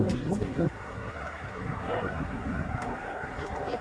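A rumbling burst of noise in the first second, then a Boeing 777's twin turbofan engines whining, with steady tones that slowly rise in pitch as the jet accelerates down the runway on its take-off roll.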